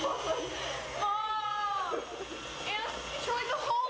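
Girls' voices shrieking and laughing without words, with one long drawn-out wavering squeal about a second in. Underneath is the faint steady hum of an electric stand mixer running.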